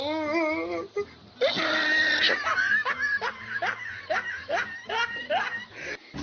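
Laughter: a wavering drawn-out laugh at first, then, after a short pause, a run of short falling 'ha' bursts, about three a second, that stops near the end.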